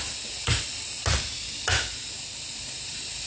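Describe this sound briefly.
Sharp chopping strikes of a tool on wood.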